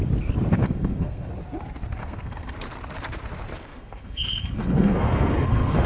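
Downhill mountain bike at race speed, heard from a helmet-mounted camera: wind rushing over the microphone and the tyres and bike rattling over dirt and rocks, with many short knocks. It eases off in the middle, with a short high squeal about two-thirds in, then grows loud again.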